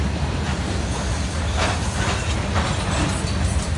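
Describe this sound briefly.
Freight train cars rolling past at close range.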